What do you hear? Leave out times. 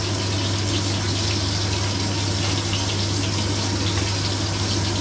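Pork chops sizzling in hot oil in a frying pan.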